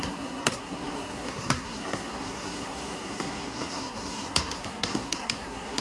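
Whiteboard marker writing: a few sharp taps of the pen tip on the board about one, two and nearly four and a half seconds in, over steady room noise.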